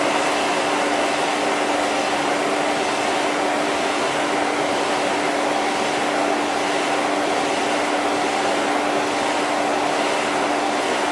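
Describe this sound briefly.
Handheld hair dryer blowing steadily with a constant hum, heating a phone's thin glued plastic panel to soften the adhesive.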